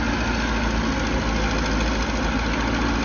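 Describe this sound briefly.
Heavy diesel engines of earthmoving machinery running, the engine note shifting as they work.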